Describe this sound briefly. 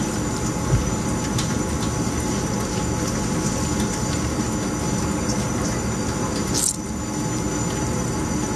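Hands squishing and kneading a wet ground-meat and cracker mix in a stainless steel bowl, over a steady mechanical hum that lasts throughout.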